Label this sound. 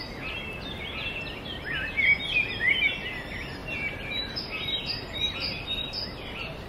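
bird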